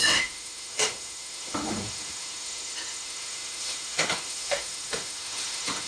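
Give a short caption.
Sausage, corn and tomatoes sizzling steadily in a frying pan, while tongs stirring the food clack and scrape against the pan in scattered sharp clicks.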